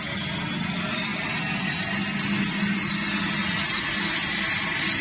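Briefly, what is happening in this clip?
CNC vertical wire foam cutting machine running while its upright cutting wire works through a foam block: a steady mechanical hum and hiss with a thin, constant high-pitched tone.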